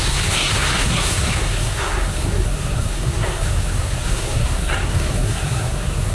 Soundscapes > Indoors
A moment of silence for someone.
A moment of silence for a deceased relative. About 40 people in the room. 2025 09 16 at a crematorium in Dijon.